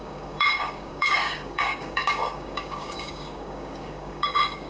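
A spoon clinking and scraping against a metal frying pan as soup is scooped from it. There are about five clinks in the first three seconds and two more near the end, each with a brief metallic ring.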